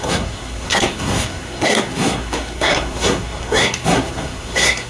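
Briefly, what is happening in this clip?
Hand metal shears cutting thin aluminum trailer skin.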